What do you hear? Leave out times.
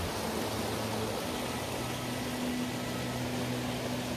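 Mountain valley stream flowing, a steady rush of water.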